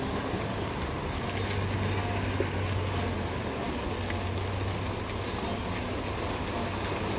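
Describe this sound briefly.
Wildebeest herd crossing a river: continuous splashing and churning water as the animals leap in and swim across, over a steady low rumble.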